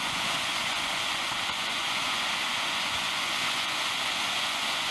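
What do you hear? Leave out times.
Funke Riesenfontäne 1 ground fountain firework burning.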